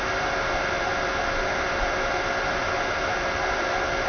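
Steady background hiss with a faint, even hum, unchanging throughout: the open microphone's noise floor between spoken lines.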